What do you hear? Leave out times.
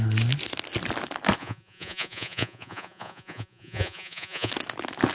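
Plastic movie cases being rummaged through and handled, crinkling and clicking in four or five bursts with short pauses between.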